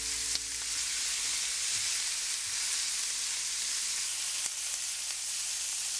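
Chicken meatballs with sliced onion, carrot and celery sizzling steadily in a stainless steel frying pan as they are stirred with a silicone spatula.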